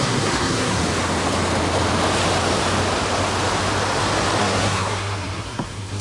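Sea surf rushing steadily over a low, steady hum, swelling a little in the middle and easing near the end.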